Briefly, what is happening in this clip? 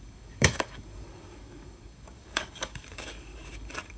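Hands handling a CD and its cardboard sleeve: scattered sharp clicks and taps as the disc is pressed on its centre hub.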